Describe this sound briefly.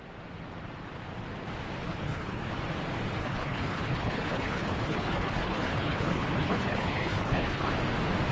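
Waterfalls rushing.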